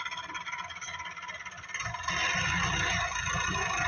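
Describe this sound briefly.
Farm tractor working a disc harrow over loose soil.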